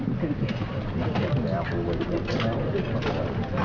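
Indistinct murmur of several voices with shuffling and scattered clicks as people move through a room.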